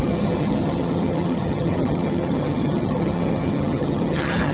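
Train standing at a station platform, its onboard equipment running with a steady hum and faint whine. About four and a half seconds in comes a short hiss of released air.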